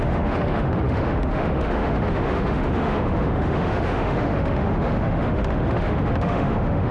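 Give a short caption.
Loud, steady wind rushing over the microphone of a front-mounted camera on a bicycle ridden at race speed.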